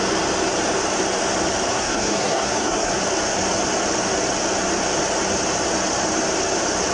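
Toyota Corolla engine idling steadily at operating temperature, with its electric radiator cooling fan running with a steady whir, switched on by the air conditioning.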